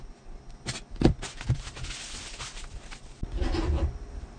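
Kitchen knife slicing raw salmon on a plastic cutting board: soft cutting and scraping with several light taps of the blade on the board. About three and a half seconds in, a much louder steady sound cuts in abruptly.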